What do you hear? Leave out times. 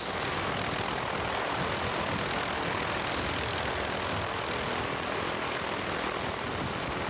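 Helicopter in flight.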